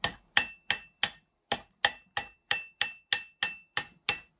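Hand hammer striking a red-hot iron trigger-guard blank on an anvil: quick, even blows about three a second, with a short pause about one and a half seconds in. Many blows carry a short metallic ring.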